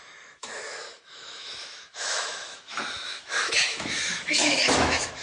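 A girl breathing heavily right against the phone's microphone: a series of loud, rough breaths about one a second, loudest near the end.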